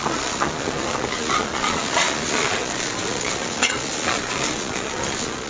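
Large noodle knife chopping folded kalguksu dough against a floured wooden board: a quick run of taps in the first second, then a few scattered knocks, one as the knife is laid down about four seconds in. Under it, a steady kitchen and market din.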